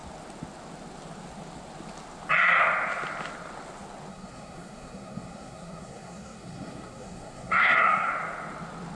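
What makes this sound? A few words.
animal call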